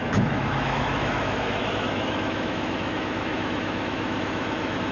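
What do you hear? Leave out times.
Peterbilt 389 semi truck's diesel engine idling steadily.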